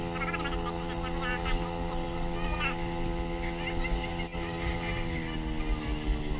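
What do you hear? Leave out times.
Motor scooter engine running at a steady pitch.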